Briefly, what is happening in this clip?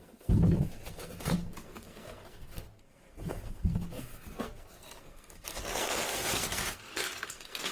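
Cardboard box being handled and opened, with a few knocks against the cardboard.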